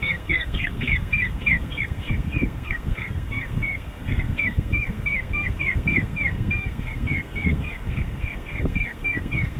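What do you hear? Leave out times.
Falcon chick begging.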